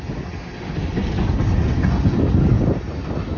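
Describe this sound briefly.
Empty coal cars of a freight train rolling past, their steel wheels rumbling steadily on the rail with clickety-clack over the joints.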